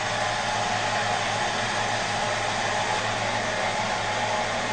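Corded facility hair dryer running steadily while aimed at hair, a rushing airflow noise over a constant low hum. It is a weak, low-powered type.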